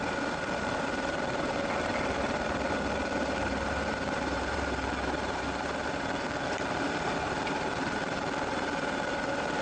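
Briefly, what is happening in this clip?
Millport 2S vertical milling machine running with its cutter cutting across a metal block clamped in the vise.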